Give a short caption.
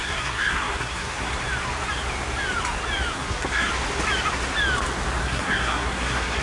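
A bird chick calling.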